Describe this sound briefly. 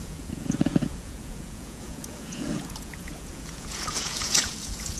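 Water splashing and sloshing in short bursts as a hooked fish is fought and brought in by a wading angler. A steady low wind rumble on the microphone runs underneath.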